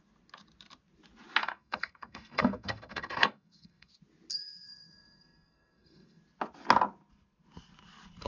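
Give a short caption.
Clicks and rattles of the planer motor's fan and plastic fan shroud being pulled off and handled.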